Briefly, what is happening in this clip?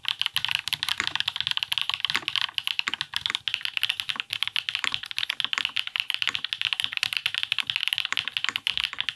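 Steady fast typing on a Zoom75 TIGA mechanical keyboard with an aluminium plate, stock WS POM+ switches and Cherry-profile PBT keycaps: a dense stream of crisp keystroke clicks.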